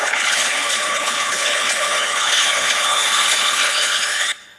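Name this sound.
sound effect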